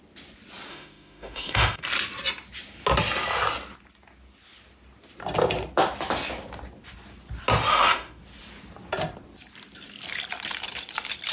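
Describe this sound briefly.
Wire whisk beating eggs in a ceramic bowl.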